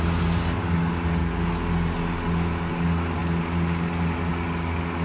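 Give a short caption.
Yamaha 100 hp outboard motor running steadily at speed, pushing the boat through the water.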